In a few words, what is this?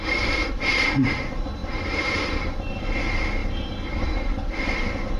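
breathing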